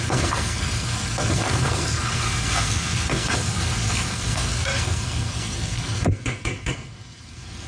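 Chicken pieces frying in a pot with a steady sizzle while being stirred, the spoon scraping and clicking against the pot now and then. About six seconds in come four sharp knocks of the spoon on the pot, then the sizzle goes quiet.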